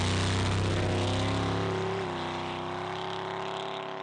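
V8 drag car launching and accelerating hard down the strip. The engine note climbs, drops at a gear change about two seconds in, then climbs again while it fades as the car pulls away.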